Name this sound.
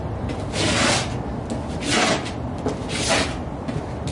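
boot scuffs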